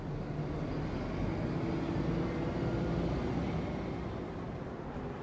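A motor vehicle's engine running, a steady rumble that grows a little louder about halfway through and then eases off.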